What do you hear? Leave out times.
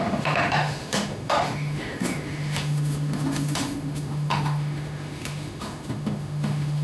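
Small plastic tubs, paper flags and blue tack being handled on a tabletop: scattered light clicks, taps and rustles, in clusters, over a steady low hum.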